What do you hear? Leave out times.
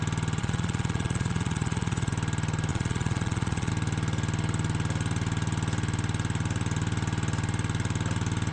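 Portable Robin gasoline-engine water pump running steadily close by, driving water through its layflat discharge hose.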